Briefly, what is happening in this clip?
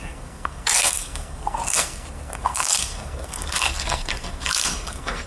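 Crunching and chewing of cheese-covered tortilla chips.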